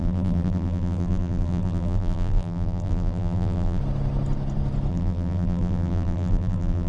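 Peterbilt 379 semi truck's diesel engine running at a steady cruise along with tyre and road noise: a steady low drone.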